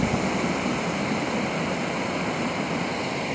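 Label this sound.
camp stove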